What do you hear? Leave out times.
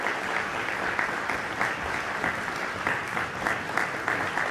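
Audience applauding in a reverberant concert hall.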